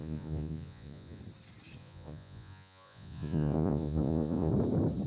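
Wind buffeting the microphone in a rough, gusting rumble that eases off in the middle and comes back louder about three seconds in, with a voice calling out as it returns.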